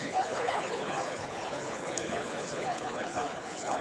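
Crowd of spectators chattering, many overlapping voices in a steady babble with no single clear speaker.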